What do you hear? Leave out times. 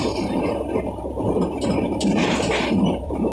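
Running noise of a moving passenger train heard inside an air-conditioned three-tier coach: a steady rumble with a few faint clicks.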